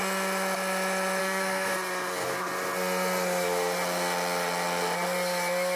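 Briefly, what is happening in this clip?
Table-mounted reciprocating saw attachment, driven by an electric drill, sawing through a thick wooden beam. A steady motor whine with the blade's buzz.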